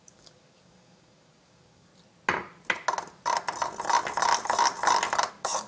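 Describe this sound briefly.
A metal spoon scraping and stirring round a plastic bowl, mixing cocoa powder, icing sugar and milk into a chocolate coating.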